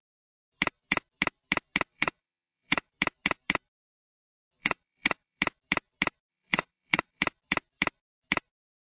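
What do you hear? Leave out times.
Computer mouse button clicking about twenty times in irregular runs of quick clicks, each a sharp press followed at once by a softer release, with dead silence between.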